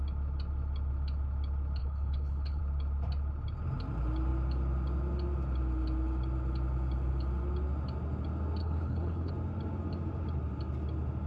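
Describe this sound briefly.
International CE300 school bus's 7.6 L MaxxForce DT diesel running as the bus drives slowly, heard from inside the cab.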